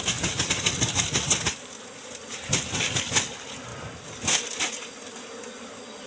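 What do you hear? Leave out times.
Wild honeybees buzzing close to the microphone around a nest being cut open for honey.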